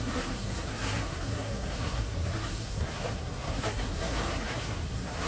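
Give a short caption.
Ginger and whole spices sizzling and crackling in hot oil in a large iron kadai, with irregular pops from cardamom pods bursting in the heat, over a steady low rumble.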